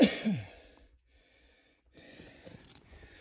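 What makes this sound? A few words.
breathing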